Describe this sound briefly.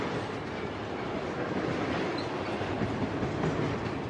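Double-stack intermodal freight train rolling past on its container well cars: a steady rumble of steel wheels on rail, with repeated clickety-clack as the wheel sets cross rail joints.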